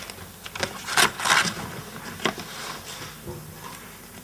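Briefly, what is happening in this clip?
Paper rustling and book pages being turned and shuffled on a desk, with scattered light knocks and scrapes as sheets and a book are handled.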